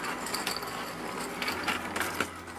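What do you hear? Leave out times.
Battery-powered toy fishing game running: its small motor and plastic gears turn with a steady rattling whir and many light clicks.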